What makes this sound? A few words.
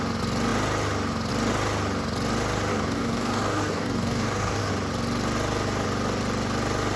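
lawnmower engine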